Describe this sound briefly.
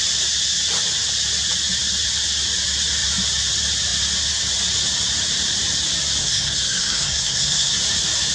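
Steady, high-pitched insect chorus with a few faint clicks.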